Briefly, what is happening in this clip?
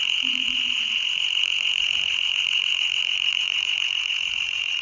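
Smartphone speaker playing a steady high-pitched buzzing tone, a sound track meant to act on mosquitoes.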